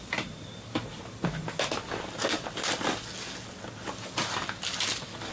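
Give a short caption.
Shiny plastic shrink-wrap being torn and crumpled off a sealed box of trading cards.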